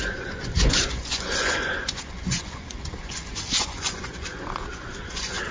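Light clicks and knocks of 18650 lithium-ion cells being handled and pushed into place in the battery pack, the strongest knock about half a second in.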